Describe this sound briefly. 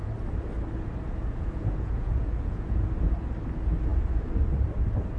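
Car driving at steady speed: a constant low rumble of road and engine noise with a faint steady hum.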